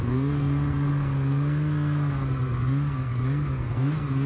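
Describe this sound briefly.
Snowmobile engine running as the sled rides along a trail, its pitch wavering up and down with the throttle.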